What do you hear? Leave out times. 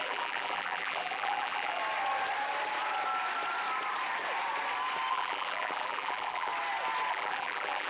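A large theatre audience applauding steadily and loudly, with cheering voices rising and falling over the clapping.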